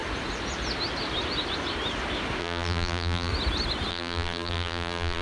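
A small songbird singing two rapid twittering phrases of high chirps, the second starting about two and a half seconds in, over a low rumble of wind buffeting the microphone that gusts up around the same time.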